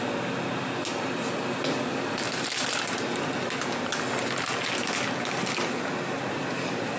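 Plastic piping bag crinkling and crackling in gloved hands as it is handled and squeezed to pipe cream, with scattered small clicks through the middle of the stretch, over a steady background hum.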